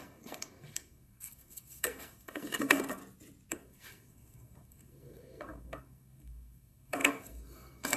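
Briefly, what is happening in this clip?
Small metal lathe running.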